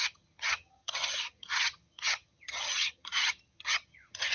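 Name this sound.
grinding stone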